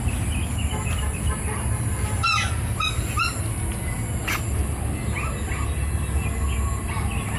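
Birds calling outdoors: three short, loud calls about half a second apart near the middle, over faint scattered chirps and a steady low rumble, with one sharp click a little later.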